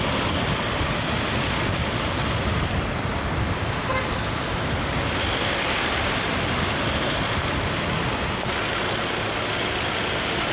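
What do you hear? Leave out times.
A car driving along a road: steady engine hum and tyre and road noise.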